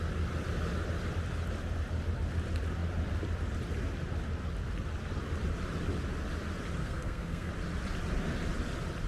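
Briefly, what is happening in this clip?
Steady wash of wind and surf at the seashore, with wind rumbling on the microphone.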